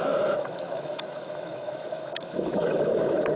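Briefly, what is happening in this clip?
Scuba diver breathing through a regulator underwater.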